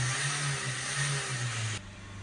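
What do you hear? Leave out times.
Renault Trafic 1.6 dCi four-cylinder diesel engine held at about 3,000 rpm to clear its freshly cleaned DPF. It runs steadily as heard from the cab.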